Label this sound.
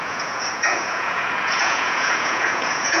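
clock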